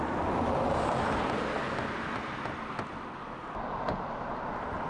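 A car passing on the street, its road noise swelling and then fading over the first few seconds. A couple of light clicks follow near the end.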